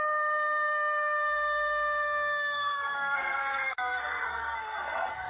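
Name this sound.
rooster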